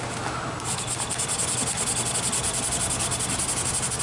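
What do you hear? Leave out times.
Pale blue Kalour coloured pencil scratching across paper in quick, short shading strokes.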